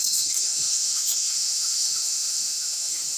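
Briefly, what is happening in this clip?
Coated potato strips deep-frying in hot oil in a kadhai: a steady sizzling hiss.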